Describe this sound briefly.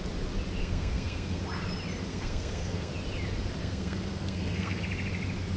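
Low wind rumble on the microphone.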